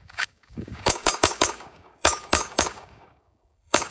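Tisas Zigana PX9 Gen 3 9mm pistol firing in rapid strings: a fainter crack at the start, four quick shots, a pause, three more, and another just before the end.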